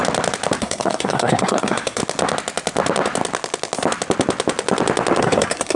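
Paintball markers firing rapidly in a near-unbroken string of sharp pops, about ten shots a second.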